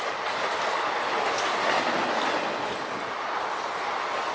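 Express train passenger coaches rushing past at speed close by: a loud, steady rush of wheels running on the rails.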